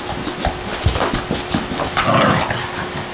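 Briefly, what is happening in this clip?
Two dogs, a Puggle and a Dachshund–German shepherd mix, playing over a plush ball: a string of short, noisy dog sounds and scuffles.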